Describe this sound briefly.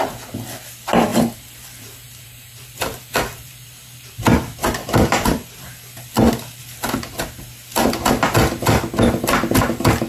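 Chef's knife chopping fresh rosemary on a plastic cutting board.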